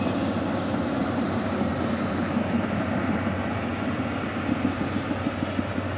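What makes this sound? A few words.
excavator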